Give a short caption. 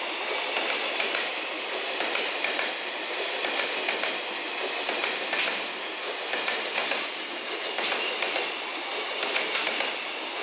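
Container wagons of a 24-car freight train rolling past at speed.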